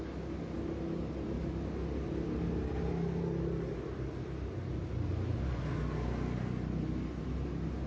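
An engine running with a low hum that rises and falls in pitch, loudest about three and a half seconds in.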